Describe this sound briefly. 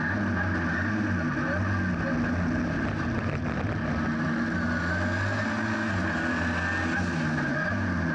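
Modified Renault 5 GT Turbo race car, its turbocharged 1.4 four-cylinder driven hard on track.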